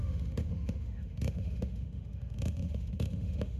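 Motorcycle engine running steadily at low revs, with a few sharp clicks.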